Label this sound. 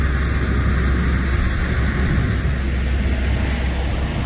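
diesel locomotive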